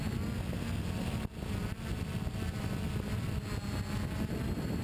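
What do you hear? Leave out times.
Radio-controlled racing car's motor running and revving, its pitch rising and falling repeatedly as it drives the track, with wind noise on the onboard microphone.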